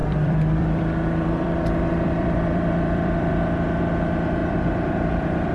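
BMW N52 inline-six engine held at a steady fast idle of about 3,000 rpm with the car standing still, heard from inside the cabin. The revs are held up to thin the oil and bleed it from the hydraulic lifters, a temporary fix for the N52's lifter tick.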